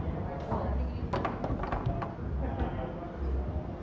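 Foosball table in play: a quick run of sharp clacks about a second in, as the ball is struck by the plastic figures and knocks against the table, over background chatter.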